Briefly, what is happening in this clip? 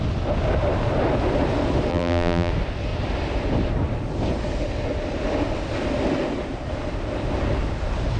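Wind buffeting an action camera's microphone while descending a ski slope at speed, over a continuous hiss and scrape of edges sliding on packed snow.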